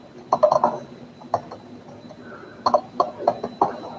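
Light clicks and taps from hands working at a desk, in short irregular runs: a cluster of about four half a second in, a single one a second later, and another run of several near the end.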